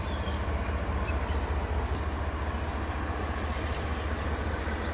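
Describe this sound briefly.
Norfolk Southern diesel-electric locomotives hauling a double-stack intermodal train past, their engines giving a steady low drone.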